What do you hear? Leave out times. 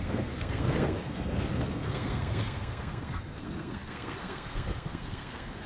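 Rushing whitewater and kayak paddle strokes splashing, with water and wind buffeting the helmet-camera microphone.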